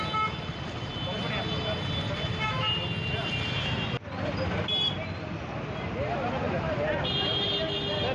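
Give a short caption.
Roadside crowd talking over traffic noise, with vehicle horns sounding.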